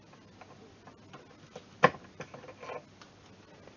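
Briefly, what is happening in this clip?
Scattered light metallic clicks and taps of small engine parts and tools being handled against a scooter engine's casing during reassembly.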